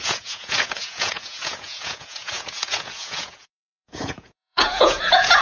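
A stack of paper banknotes being riffled and counted by hand, the notes flicking past the thumb in quick papery snaps. It stops for about a second, then resumes louder and faster about four and a half seconds in.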